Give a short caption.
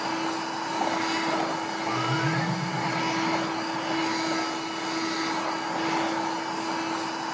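Toy vacuum cleaner's small battery motor switched on and running with a steady whirr and hum.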